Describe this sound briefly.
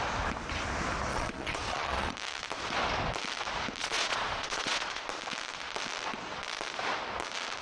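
Hutter fireworks going off in a rapid, dense run of bangs and crackles.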